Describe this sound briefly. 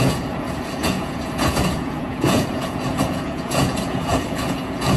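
Miele W5877 front-loading washing machine running, with a steady motor hum and irregular knocks and thuds as the drum turns.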